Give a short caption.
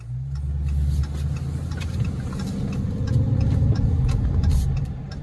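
Dodge Charger SRT's V8, heard from inside the cabin, pulling away from a stop through a U-turn.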